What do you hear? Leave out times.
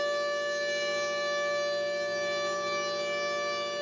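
Thunderbolt 1000 rotating civil defense siren sounding a steady, unwavering-pitch tone at full speed during a test. Its loudness swells and dips gently as the turning horn sweeps toward and away.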